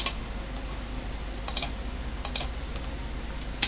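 Computer keyboard keystrokes, a few scattered taps: a couple near the start, a pair a little before halfway, another pair past halfway and one near the end. A faint steady low hum lies under them.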